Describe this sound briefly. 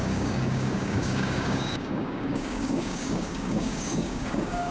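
Italian ALn 668 diesel railcar on the move.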